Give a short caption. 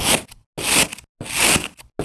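Kitchen knife slicing repeatedly into packed sand held in a wooden box.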